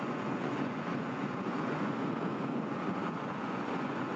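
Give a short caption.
Yamaha MT-15 motorcycle's single-cylinder engine running steadily at highway cruising speed, under a constant rush of wind over the microphone.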